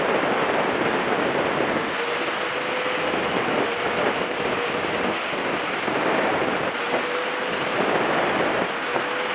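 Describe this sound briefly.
A cordless impact driver sets a screw into a wooden frame corner with a fast rattle that speeds up. It stops abruptly and gives way to an angle grinder running steadily as it grinds down the wooden frame's corners, its motor tone dipping now and then under load.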